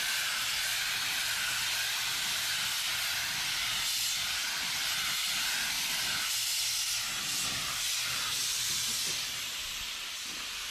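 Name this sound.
spray gun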